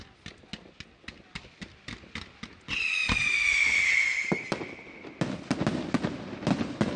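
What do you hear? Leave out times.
Fireworks display: a quick run of small pops as comets rise.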